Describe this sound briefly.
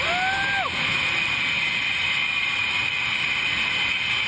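Zip line trolley running fast along the steel cable, a steady whirring with a high hum, mixed with wind rushing over the microphone.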